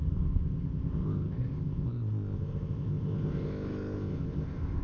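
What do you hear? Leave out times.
Kawasaki Z900RS 948 cc inline-four engine running while riding, heard from the rider's position.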